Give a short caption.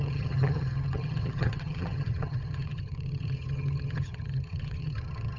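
Ride over a bumpy forest dirt trail heard from a handlebar-mounted camera: a steady low drone with scattered clicks and knocks throughout.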